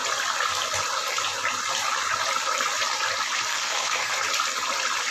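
Pumpkin curry simmering in milk in a pan, a steady bubbling sizzle.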